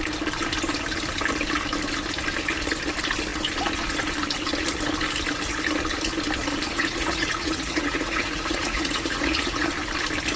Latvia, Naujene, straeamlet to Daugava
October 2012